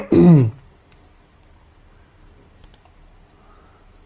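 A man coughs twice in quick succession, then a few faint computer-mouse clicks in a quiet room.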